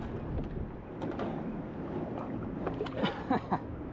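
Steady wind rumble on the microphone on an open boat deck, with scattered light knocks and small water sounds as a bass is lowered over the side back into the lake. A short voice sound comes a little after three seconds in.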